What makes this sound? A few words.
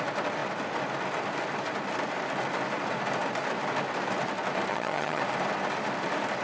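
rain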